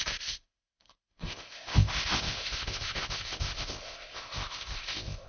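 Sandpaper rubbed by hand over a steel hatchet head: a dry, scratchy rubbing. It breaks off for about a second near the start, then carries on steadily for about four seconds.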